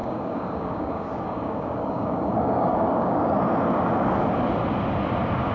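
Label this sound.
jet engine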